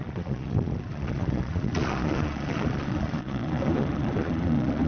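Boat outboard motor running at low speed, a steady low rumble that grows a little louder over the few seconds.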